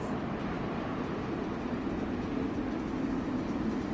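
Airbus A330-900neo's Rolls-Royce Trent 7000 turbofans heard as a steady, even jet engine rumble as the airliner flares and lands.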